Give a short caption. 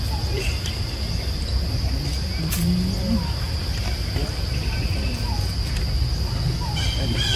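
Forest ambience: a steady high-pitched insect drone over a low rumble.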